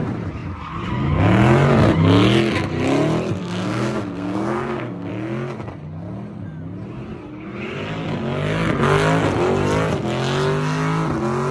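A car doing donuts: its engine revs climb and drop about twice a second, with the tires screeching on the pavement. It runs in two long bursts, with a lull in between.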